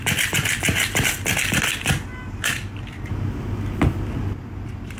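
A quick run of light, sharp taps or clicks, several a second, for about two seconds, then a few single clicks spaced out.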